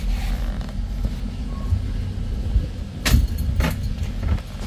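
A few sharp clicks and a brief rattle about three and three and a half seconds in, with a smaller click near the end, over a steady low hum.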